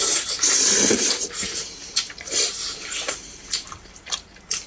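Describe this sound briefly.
Close-up eating sounds of a person biting meat off a large braised beef rib and chewing it: irregular smacking and clicking mouth sounds, with short bursts of noise.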